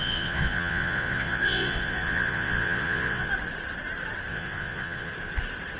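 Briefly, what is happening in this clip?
City street traffic at an intersection: cars passing, over a steady high hum.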